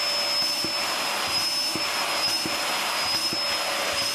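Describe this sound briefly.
Hoover Telios Amigo 1800W bagless cyclonic canister vacuum cleaner running steadily, its motor and airflow noise carrying a high steady whine, with a few faint ticks.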